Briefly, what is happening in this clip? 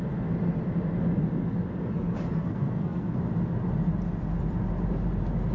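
Steady road noise heard inside a moving car's cabin: engine hum and tyre noise on a wet road, with a low, even drone.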